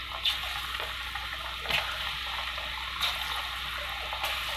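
Chana dal vadai batter deep-frying in hot oil: a steady sizzle with a few brief louder crackles as pieces of batter go into the oil.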